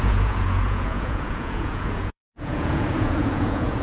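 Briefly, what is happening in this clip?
Night city-street ambience.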